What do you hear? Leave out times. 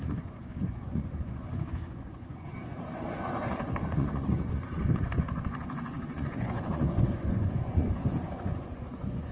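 Bell 206B-3 JetRanger III helicopter with its Allison 250 turboshaft, flying low spraying passes: rotor chop with a faint high turbine whine.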